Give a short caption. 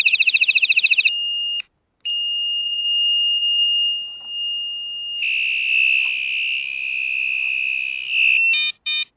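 Electric bicycle horn, a loud USB-rechargeable unit rated at 120 dB, set off from its wired remote button and run through several of its sounds.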